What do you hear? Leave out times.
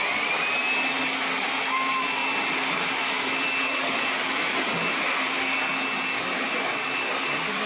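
Handheld electric air blower running with a steady high whine and rush of air as it blows dust out of a split air conditioner's indoor coil.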